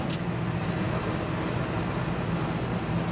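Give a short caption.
1963 Chevrolet C-10 pickup's 350 V8 with headers and dual exhaust, running as the truck is driven. The engine note swells louder a few times.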